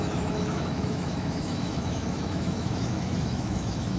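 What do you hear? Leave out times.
Steady highway traffic noise mixed with the dense, continuous calling of a huge flock of birds overhead.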